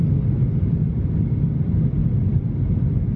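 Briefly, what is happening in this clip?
Steady cabin noise inside a Boeing 737-800 during its descent, heard from a window seat beside the wing: the CFM56-7B turbofan engine's hum mixed with airflow over the fuselage, with a low rumble and a few faint steady tones above it.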